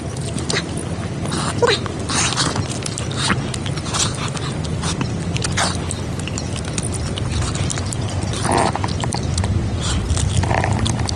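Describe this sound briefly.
A person chewing and biting into spiced grilled duck: faint, irregular mouth clicks, smacks and crunches as meat is bitten and torn from the bone.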